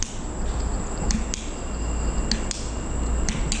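Short sharp clicks, mostly in pairs, coming about once a second over a steady high-pitched drone of night insects and a low rumble.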